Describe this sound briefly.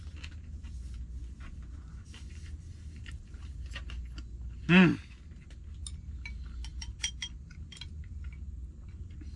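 Chopsticks clicking against a small glass bowl as its contents are stirred, many light ticks over a steady low hum.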